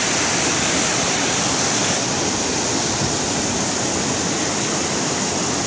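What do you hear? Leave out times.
White water pouring over a low concrete weir and churning below it, a steady loud rush with no break.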